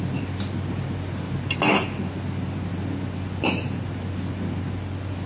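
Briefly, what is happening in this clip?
Knife and fork clinking against a plate while cutting cake: a few sharp clinks.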